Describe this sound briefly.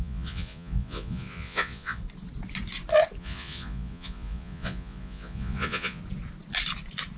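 Wood fire crackling in a stone fireplace: faint, irregular pops and snaps.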